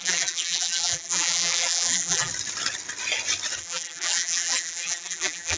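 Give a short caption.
Irregular close rustling, crackling and tearing of grass and leaves as an elephant handles vegetation.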